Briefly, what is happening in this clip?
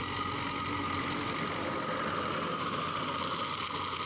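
A TAFE tractor's diesel engine running steadily under load while pulling a rotary tiller through the soil, with a steady high whine over the engine note.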